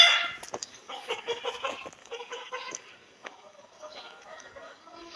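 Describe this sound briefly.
Chicken clucking and cackling.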